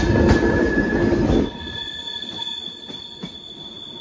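Passenger train running on curving track: rumble with rail-joint clicks and a steady high wheel squeal. About halfway through the sound drops suddenly to a quieter run, with a thin high-pitched squeal and a few clicks.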